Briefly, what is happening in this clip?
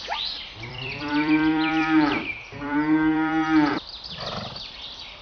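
Birds chirping.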